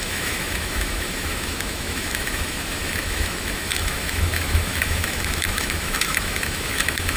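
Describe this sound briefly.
Jack jump's single ski sliding over snow.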